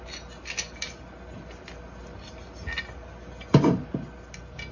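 Small parts and a bed-support plate being handled: a few light metallic clicks and clinks, then a louder knock about three and a half seconds in.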